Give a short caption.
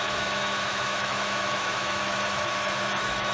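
Creality Ender 3 V2 3D printer running a print in PLA Plus: a steady whir of its fans with a constant hum and whine over it as the print head moves.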